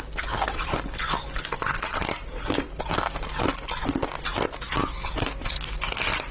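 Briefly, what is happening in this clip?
A person biting and chewing frost-covered ice, close-miked: a dense, irregular run of crisp crunches and sharp cracks.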